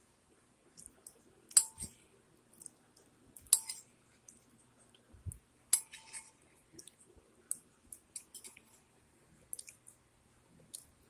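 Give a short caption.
Metal spoon clinking against a ceramic soup bowl as soup is scooped.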